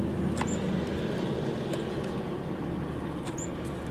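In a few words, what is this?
songbird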